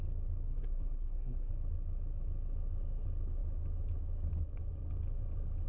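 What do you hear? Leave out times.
Socata TB9 Tampico's four-cylinder Lycoming piston engine running steadily at low taxi power, a deep even drone with the propeller turning slowly, heard from inside the cockpit.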